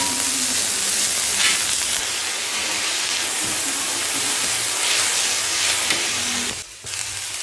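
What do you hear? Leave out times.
Chopped onions and green chillies sizzling steadily in hot oil in a wide pan, stirred with a steel spatula that clicks and scrapes against the pan now and then.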